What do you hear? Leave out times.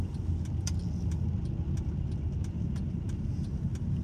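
Steady low road rumble heard from inside a moving car driving on wet asphalt, with a few faint scattered clicks.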